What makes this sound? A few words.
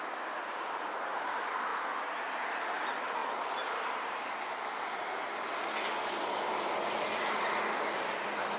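vehicle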